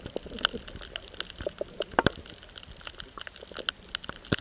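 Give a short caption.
Underwater ambience on a coral reef, heard through an underwater camera's microphone: a constant scatter of sharp clicks and crackles over a steady hiss, with low gurgles of moving water.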